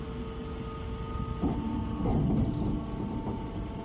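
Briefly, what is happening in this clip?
Straw baler's motor running with a steady hum over a low rumble.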